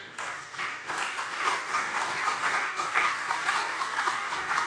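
Applause from many people clapping in a parliament chamber. It breaks out about a third of half a second in, holds steady, and begins to die down just after the end.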